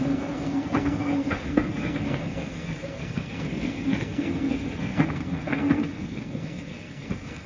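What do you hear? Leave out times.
Passenger coaches of a steam-hauled train rolling past at low speed, the wheels clicking over the rail joints over a steady hum.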